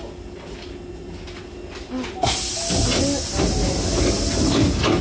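Train's double sliding doors closing: about halfway through, a sudden loud hiss of air comes from the door engine as the leaves slide shut, and a few knocks near the end as the doors come together.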